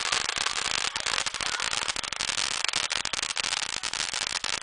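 Ground fountain firework spraying sparks, a steady hiss packed with rapid crackling pops.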